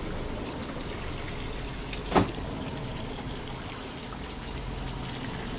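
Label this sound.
water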